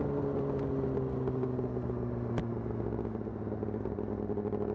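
Yamaha YZF R6's inline-four engine running at a steady cruise, heard from the rider's seat. Its pitch sinks slightly as the throttle eases and climbs again near the end, with one sharp click about halfway.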